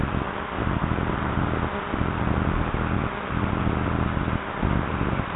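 Wind buffeting a small camera microphone in irregular low gusts, over a steady hiss.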